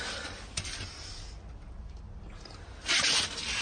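Low, steady background rumble, with a short burst of hiss about three seconds in.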